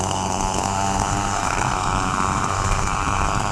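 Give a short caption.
Small single-cylinder engine of a motorized bike running under way, its pitch rising and falling gently with the throttle, with wind rushing over the helmet-mounted camera.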